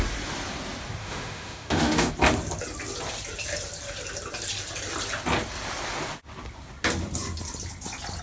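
Liquid sloshing and splashing in a toilet bowl as a jug of RV antifreeze is pushed down into it and squeezed, forcing antifreeze through the toilet's trap to keep it from freezing. A few louder surges stand out against a steady wash.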